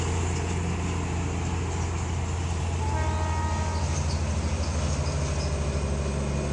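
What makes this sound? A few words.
diesel locomotive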